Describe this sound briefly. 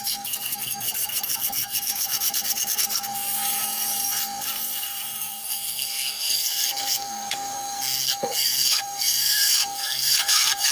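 Wood lathe running with a steady hum while a turning tool cuts a spinning wooden blank.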